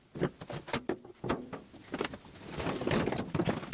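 Rummaging in an old car's open trunk full of nest debris: a few sharp knocks and clicks, then about three seconds in a louder stretch of scraping and rustling with more knocks.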